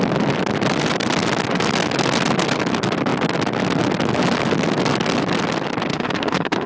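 Wind buffeting the microphone in irregular gusts over the steady noise of a car driving along.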